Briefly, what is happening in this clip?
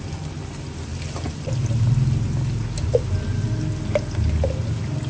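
Leafy greens and corn sizzling in a hot stone-coated wok as they are stir-fried, a steady hiss.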